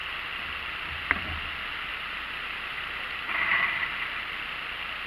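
Kayak sitting on calm water: a steady faint hiss, one sharp knock about a second in, and a short, louder rustle just past halfway.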